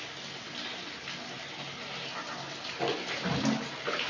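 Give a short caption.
Water running from a tap into a plastic basin of wet laundry, a steady splashing hiss. Over it come irregular sloshes and splashes as the soapy clothes are kneaded and trodden underfoot.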